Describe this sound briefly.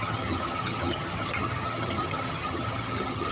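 Eating sounds: chewing on chewy cilor and macaroni, with a few sharp clicks of a spoon against a plate.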